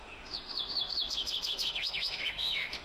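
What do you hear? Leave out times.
A songbird singing.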